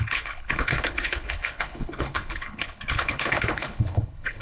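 Typing on a computer keyboard: a rapid, uneven run of key clicks as a word is typed into a field.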